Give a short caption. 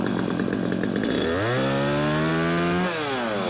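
Gas engine of a portable bandsaw sawmill idling.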